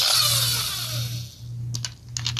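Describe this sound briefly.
Small plastic toy vehicles being handled and pushed across a carpet: clicks and knocks of plastic, with short whirs of push-and-go friction motors.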